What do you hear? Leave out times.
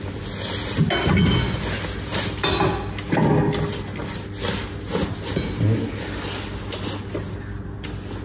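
Irregular clunks and scraping of metal parts and tools being handled.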